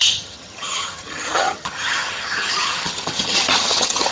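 A sharp tap near the start, then plastic shrink-wrap crinkling and crackling with small clicks as it is torn and peeled off a box.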